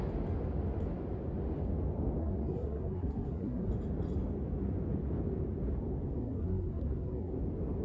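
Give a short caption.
Strong wind blowing across the microphone, a steady low roar that swells and eases slightly.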